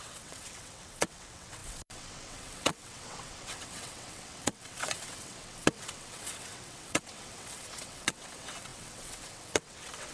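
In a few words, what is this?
hoe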